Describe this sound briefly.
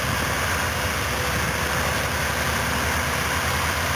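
Heavy diesel engines working steadily under load as a Caterpillar 651B wheel tractor-scraper is push-loaded by a Caterpillar D10N bulldozer repowered with a C27 V12 diesel. The engines run at a constant pitch.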